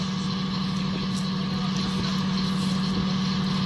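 Engine of an M113-type tracked armoured mortar carrier running steadily with an even, constant hum.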